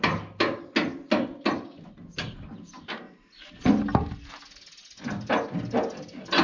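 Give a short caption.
Oak and beech firewood logs tumbling off a tipping trailer bed in a rapid, irregular run of wooden knocks and thuds.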